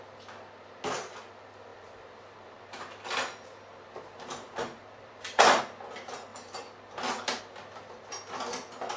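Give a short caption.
Kitchen clatter of dishes and utensils being handled: a string of irregular knocks and clinks.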